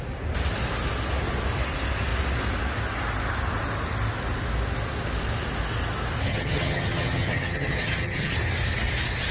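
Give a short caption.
Water spraying from a nozzle onto air-conditioner coil fins.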